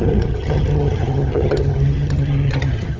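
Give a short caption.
Wind buffeting the microphone of a camera on a cyclocross bike ridden fast over a dirt course, with scattered clicks and rattles from the bike over rough ground.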